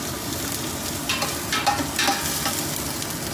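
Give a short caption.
Chopped garlic sizzling steadily in hot oil in a stainless steel stockpot. A metal spoon stirring it scrapes and clinks against the pot.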